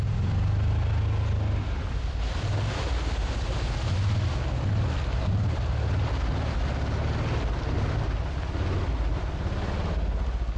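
CFMoto CForce 550 ATV's single-cylinder engine running under load as it drives through deep mud, tyres churning the mud. The sound swells from about two and a half seconds in and eases near the end.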